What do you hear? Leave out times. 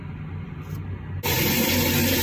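Bathroom sink tap running into the basin in two stretches.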